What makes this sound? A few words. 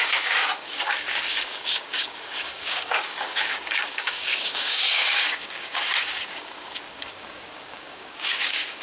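paper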